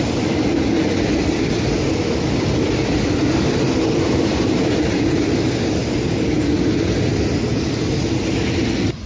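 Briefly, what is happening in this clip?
Passenger coaches of a train rolling past close by.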